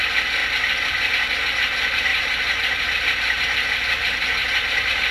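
Soundtraxx Tsunami sound decoder in an HO-scale GP9 model playing its diesel prime mover at a steady idle, heard through the model's small speaker.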